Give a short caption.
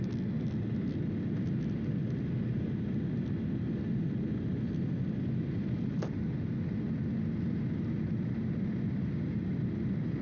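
Cabin noise inside a Boeing 737 jet airliner on final approach: a steady deep rumble of engines and airflow.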